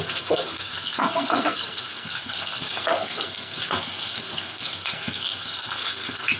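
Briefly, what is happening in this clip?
Masala-coated whole fish shallow-frying in hot oil on a flat iron pan: a steady sizzle with irregular pops and spatters of oil.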